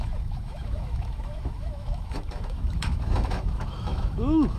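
Wind buffeting a body-worn camera's microphone, a steady low rumble, while a fish is reeled in by hand. A few sharp clicks come in the middle, and a short rising-and-falling cry sounds near the end.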